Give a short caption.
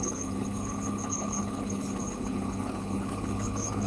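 Caterpillar D6R XL bulldozer's diesel engine running steadily while it works.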